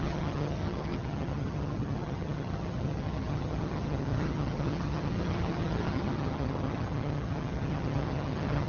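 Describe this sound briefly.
Steady rushing noise, even throughout.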